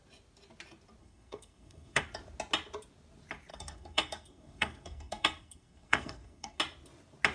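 Sharp mechanical ticking from the altimeter test bench, about three clicks every two seconds, starting about one and a half seconds in.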